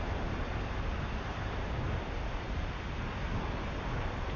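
Strong sea wind buffeting the microphone, a loud steady rumble, with surf washing on the beach underneath.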